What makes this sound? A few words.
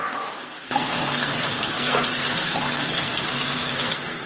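water tap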